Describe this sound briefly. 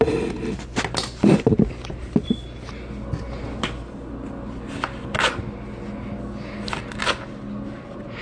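Kinetic sand being cut with a plastic cutting tool and pressed and broken apart by hand on a countertop.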